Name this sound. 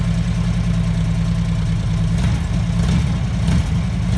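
motorcycle engine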